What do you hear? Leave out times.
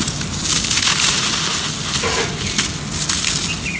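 Dry red dirt crumbling and crushing in bare hands: a run of irregular crisp crackles and grainy hissing as the chunks break and powder pours through the fingers.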